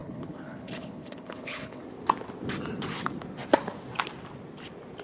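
A tennis ball struck hard by a racket right at the start, then more sharp ball hits and bounces on a hard court over the next few seconds, with shoe scuffs and footsteps between.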